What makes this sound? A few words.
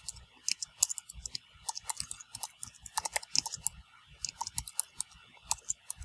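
keyboard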